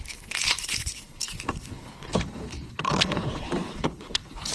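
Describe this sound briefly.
Irregular knocks, rubbing and water noise from a fishing kayak under way, close to the microphone, coming in uneven bursts.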